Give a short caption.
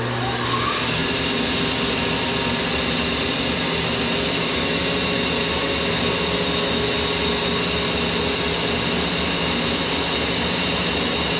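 Rivett 918S turret lathe running with its spindle turning at steady speed: an even mechanical hum with several steady whining tones over it.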